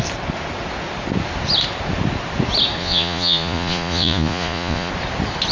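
Birds chirping in short, high, down-slurred notes, singly and in quick clusters, over low irregular thumps and rumbling.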